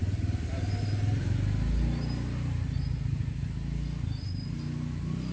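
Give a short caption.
A motor engine running nearby.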